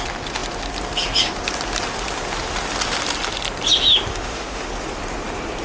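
Tropical forest ambience with a few short high bird chirps, the loudest and clearest about three and a half seconds in, over a faint steady background tone.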